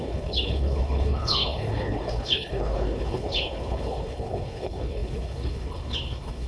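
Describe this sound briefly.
A small bird chirping over and over.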